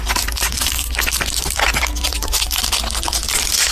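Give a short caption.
Plastic candy wrapper crinkling and tearing as it is unwrapped by hand: a dense, uneven run of sharp crackles.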